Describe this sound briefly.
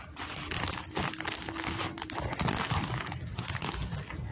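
Small plastic toy packets crinkling and rustling in the hands as they are handled and opened with scissors.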